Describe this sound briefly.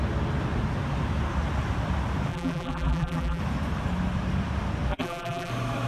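Steady outdoor vehicle noise of cars and idling trucks at a highway fuel station.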